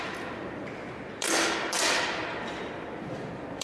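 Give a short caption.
10m air pistols firing single match shots from several shooters on the line. There are about six sharp pops at uneven intervals, two of them close pairs, and each one echoes briefly around a large hall.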